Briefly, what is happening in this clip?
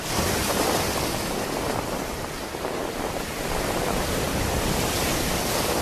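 Surf breaking on a beach with wind buffeting the microphone: a steady rushing noise throughout.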